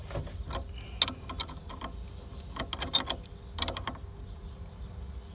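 Metal wrench working the nut on a car battery terminal clamp as it is tightened, giving several short runs of quick metallic clicks.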